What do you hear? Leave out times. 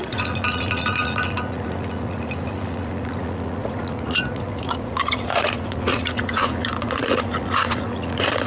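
Ice cubes clinking in a small cup as iced water is drunk, a few light clicks at a time, over a steady low hum.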